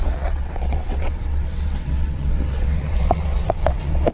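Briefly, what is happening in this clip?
On-board sound of a New Routemaster diesel-electric hybrid double-decker bus: a steady low engine rumble with scattered knocks and rattles as it moves slowly.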